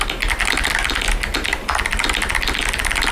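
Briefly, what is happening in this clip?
KBDfans KBD67 Lite 65% mechanical keyboard with clicky Kailh Box Jade switches being typed on fast, a dense run of sharp, crisp clicks.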